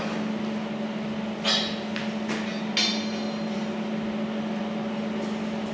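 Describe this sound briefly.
Sharp metallic knocks and clanks, about eight spread irregularly, as flat steel bar brackets are set down, tapped and positioned on a workbench, each with a short ring. A steady low hum runs underneath.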